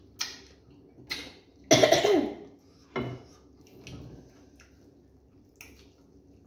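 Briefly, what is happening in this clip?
Eating at a table: scattered small clicks and clinks of dishes and utensils mixed with mouth noises of eating.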